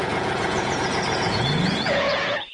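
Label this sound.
noise and birds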